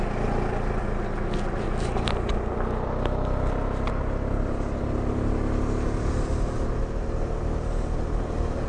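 Motorcycle engine running at a steady cruise with road noise, heard from the rider's seat; a few short clicks come between about one and a half and four seconds in.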